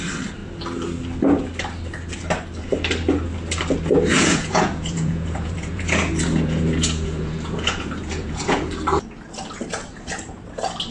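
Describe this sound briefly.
An Alaskan Malamute eating dry kibble from a plastic slow-feeder bowl, with scattered clicks.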